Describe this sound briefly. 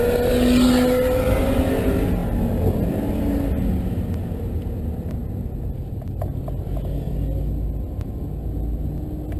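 2009 Ford Mustang GT's 4.6-litre V8 heard from inside the car while lapping a race track.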